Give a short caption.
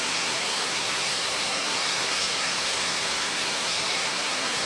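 Straight-drop waterfall pouring steadily into its plunge pool: a constant, even rushing hiss of falling water.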